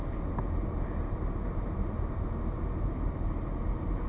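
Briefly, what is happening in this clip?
Cummins ISC diesel engine of a 2002 Blue Bird CS transit bus running steadily, a low rumble heard from inside the passenger cabin.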